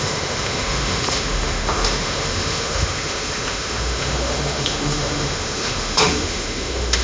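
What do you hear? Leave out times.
Potato pakoras sizzling as they deep-fry in hot oil in a karahi, with a few sharp clicks of a wire skimmer against the pan.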